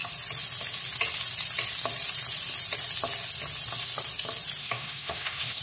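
Chopped garlic and ginger sizzling in hot oil in a nonstick wok, growing louder about half a second in, while a wooden spatula stirs them, tapping and scraping the pan about twice a second.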